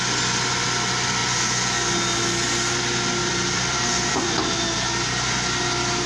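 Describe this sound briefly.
Liebherr L554 wheel loader's diesel engine running steadily under load as it pushes its bucket into a dirt pile, with a steady whine over the engine note.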